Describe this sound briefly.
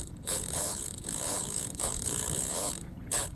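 Shimano Tiagra 30W big-game lever-drag reel working under load against a hooked bluefin tuna, its gears and drag whirring and ratcheting in many short stop-start spells.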